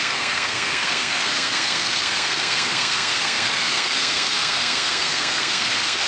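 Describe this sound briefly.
Steady rain falling on a street, an even hiss with no break.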